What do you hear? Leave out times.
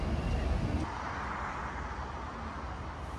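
Outdoor city street ambience of traffic and distant voices.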